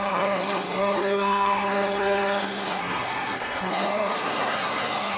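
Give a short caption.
Truck air horns blowing a long, steady multi-tone chord.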